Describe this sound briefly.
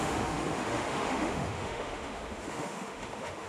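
Sea waves washing against the rocks, swelling and easing, with wind buffeting the microphone.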